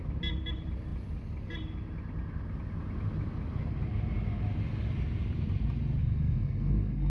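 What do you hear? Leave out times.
Vehicle engine heard from inside the cab while driving.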